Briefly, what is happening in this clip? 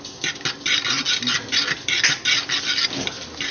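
A utensil stirring and mixing raw eggs.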